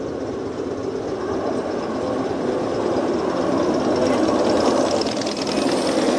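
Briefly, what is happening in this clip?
Gauge 1 garden-railway train running on the track, its wheels rumbling and rattling over the rails.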